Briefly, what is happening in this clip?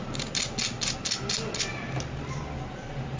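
Light metallic clicks and clinks from a watch case-back wrench and a steel link watch bracelet being handled.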